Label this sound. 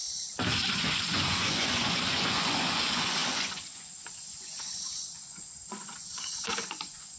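pouring water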